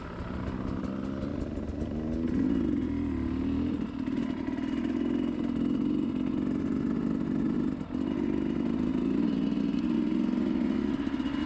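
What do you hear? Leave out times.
Dirt bike engine under way, revving up and easing off again and again, its pitch rising and falling with the throttle and dropping briefly a few times.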